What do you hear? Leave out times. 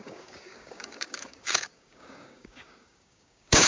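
Shotgun firing at ducks.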